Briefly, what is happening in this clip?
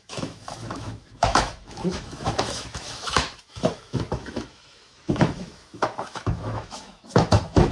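A portable vacuum sealer being unboxed: cardboard flaps and packaging rustling and scraping, with many irregular knocks and thumps as the plastic unit is pulled out and set down on the wooden bench.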